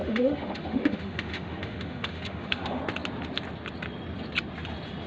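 Domestic pigeon cooing in low, wavering notes during the first second or so, followed by scattered light clicks and taps.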